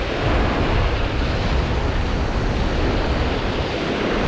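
Great Lakes waves washing steadily onto a rocky beach, with wind rumbling on the microphone.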